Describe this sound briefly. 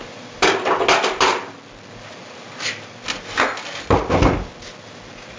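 Plywood forms and clamps being handled against a wooden wall.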